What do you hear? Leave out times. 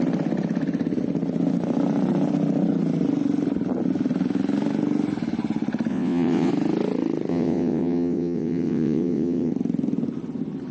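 Motorcycle engines running steadily at low speed.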